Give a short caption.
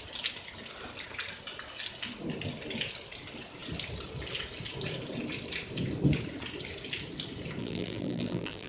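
Heavy thunderstorm rain falling and splashing, with many sharp taps of nearby drops.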